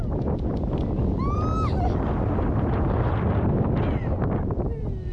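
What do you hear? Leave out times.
Wind buffeting an action camera's microphone in a tandem paraglider's flight, with a person's short high-pitched excited cries rising and falling several times, the last one lower.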